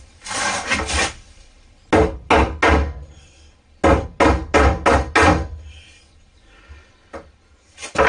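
A hammer knocking on a wooden cabinet panel: a short scrape of the board, then three blows, then a quick run of about six blows, and one more loud knock near the end.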